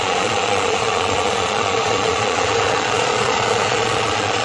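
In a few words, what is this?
belt grinder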